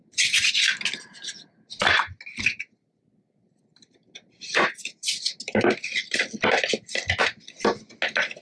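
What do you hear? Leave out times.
Paper and cardstock being handled: patterned paper mats rustling and sliding in irregular bursts.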